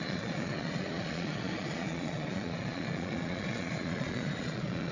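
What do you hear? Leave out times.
Gas torch flame burning steadily with a continuous rushing hiss as it browns the top of a tray of firm tofu.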